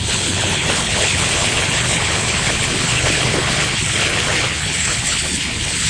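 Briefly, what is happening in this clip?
Garden hose spraying a steady hissing jet of water across grass.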